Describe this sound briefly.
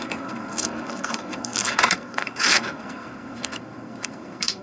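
A blister pack being torn open by hand: the cardboard backing tears and the plastic blister crinkles.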